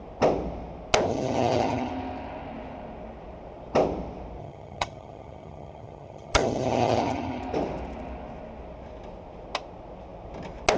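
Springfield Armory Saint Victor AR-15 rifle fired in single shots at an uneven pace, about six shots one to four seconds apart, each crack followed by a long echo in the enclosed range. A few fainter sharp cracks fall between them.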